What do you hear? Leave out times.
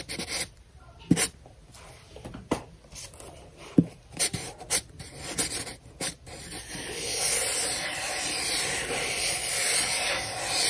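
A marker pen tapped and rubbed right against the recording phone.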